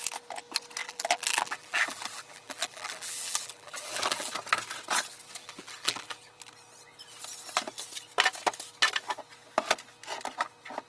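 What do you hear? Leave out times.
Hands unpacking a compact inkjet printer: irregular rustling, tearing and clicking of cardboard, plastic and packing tape, including scissors cutting tape on the printer's casing.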